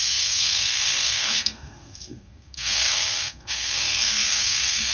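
Airbrush hissing as it sprays paint onto a crankbait, in three bursts of spray with short stops about one and a half and three and a half seconds in.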